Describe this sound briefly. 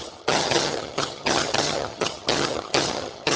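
49-shot consumer firework cake ('San 49 colpi alta', Fonti Pirotecnica) firing in rapid succession.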